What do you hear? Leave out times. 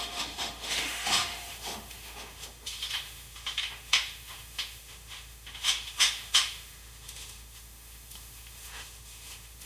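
Metal clinks, knocks and scraping as a steel DPF delete pipe is handled and fitted up to the exhaust flange under a pickup.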